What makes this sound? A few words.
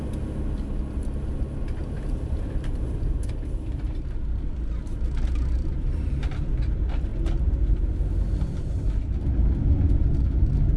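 motorhome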